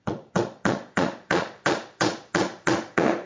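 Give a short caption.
Hammer driving a nail into a wooden birdhouse's half-inch base.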